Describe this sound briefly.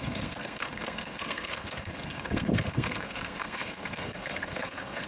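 Wood-carving gouge paring shavings out of the bowl of a wooden spoon: an uneven run of small scratchy crackles and clicks as the edge cuts the wood.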